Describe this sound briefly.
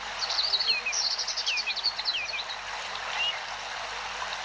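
Steady rush of running water like a stream.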